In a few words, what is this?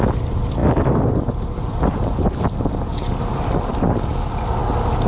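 boat engine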